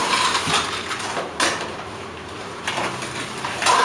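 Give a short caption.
Steel plastering trowel working wet cement against a straightedge rod to fill a corner.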